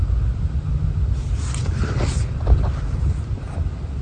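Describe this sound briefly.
Irregular crunching of feet on gravelly, sandy ground during a slow walk, over a low steady rumble.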